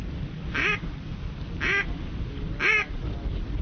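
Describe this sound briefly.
A series of loud goose-like honks from a single caller: about six in quick succession.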